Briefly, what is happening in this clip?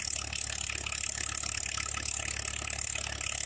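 Tractor-driven grain thresher running: a steady low engine drone under a dense rushing hiss of straw and chaff being threshed and blown out.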